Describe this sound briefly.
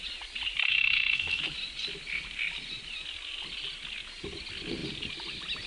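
Reed-bed chorus of frogs croaking and small birds calling.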